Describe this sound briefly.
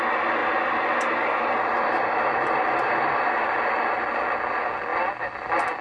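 FM static hissing from a Kenwood 2-metre all-mode transceiver's speaker, tuned to 145.790 MHz to receive the International Space Station's voice downlink.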